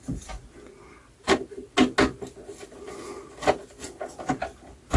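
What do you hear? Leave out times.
Scattered clicks, taps and a few sharp knocks of a screwdriver and hands working on a CD changer's metal bottom plate.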